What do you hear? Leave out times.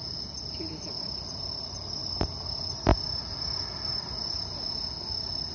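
Steady night-time insect chorus, a continuous high-pitched chirring.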